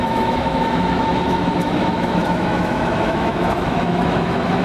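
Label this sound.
electric train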